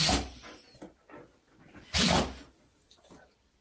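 Alaskan Malamute sneezing twice, about two seconds apart, each a sharp burst that trails off quickly. The owner has been told these sneezes are a sign of playfulness.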